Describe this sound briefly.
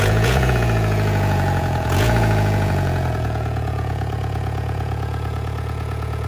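Volkswagen ALH 1.9 TDI four-cylinder turbo-diesel running in an open engine bay.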